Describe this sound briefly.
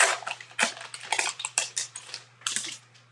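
Wrapper of a Bowman baseball card pack being torn open and crinkled by hand.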